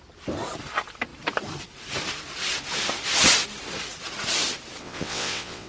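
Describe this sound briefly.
Nylon down sleeping bag rustling and swishing as it is unrolled and spread out by hand, with soft thumps of handling.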